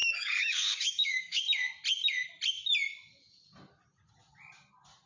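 Javan myna calling: a loud run of quickly repeated, pitch-dropping notes, about three a second, for about three seconds. After that come fainter scattered chirps and clicks.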